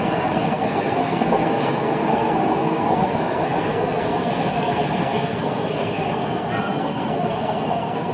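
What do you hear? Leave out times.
Cabin noise of a Kuala Lumpur MRT train running on an elevated track: a steady rumble of wheels on rail with a faint steady hum.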